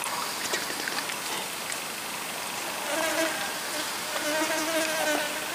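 A flying insect's wings buzzing twice: briefly about halfway through and again for about a second near the end, against near silence.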